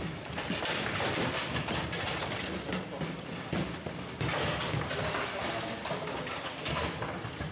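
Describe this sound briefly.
Table football in play: the ball and the rod-mounted players knocking and clacking against each other and the table in rapid, irregular strikes, over steady background noise.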